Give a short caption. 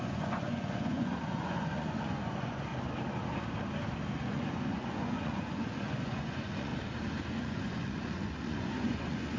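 Diesel engines of single-drum road roller compactors running steadily as the rollers drive over loose gravel road base.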